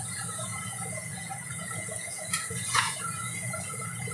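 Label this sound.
cooking pan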